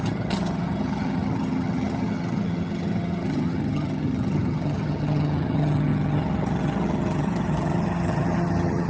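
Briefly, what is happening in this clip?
Lawn mower running steadily through the grass.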